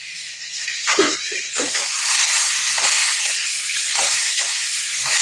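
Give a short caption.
Chopped okra, onion and tomato sizzling in oil in an aluminium kadai as a perforated steel spoon stirs and scrapes through them again and again.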